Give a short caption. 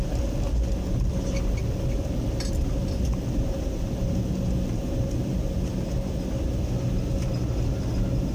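Airliner cabin noise while taxiing: the jet engines at idle give a steady hum over a low rumble from the aircraft rolling along the taxiway.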